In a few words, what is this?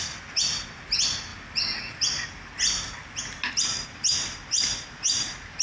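bird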